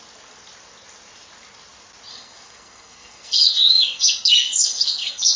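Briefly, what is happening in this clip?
Female yellow-fronted canary (Serinus mozambicus) calling in bouts of high chirps and whistles.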